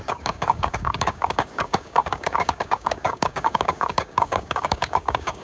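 A horse's hooves clip-clopping on an asphalt road as it is ridden along at a steady gait, a quick, even run of several hoofbeats a second.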